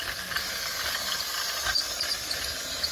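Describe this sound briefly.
Two 2009 Mattel TrackMaster battery-powered toy engines running together on a loop of plastic track: a steady small-motor whir with scattered light clicks.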